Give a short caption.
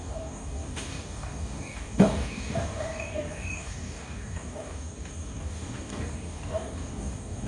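Outdoor ambient noise.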